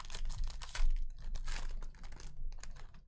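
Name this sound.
foil wrapper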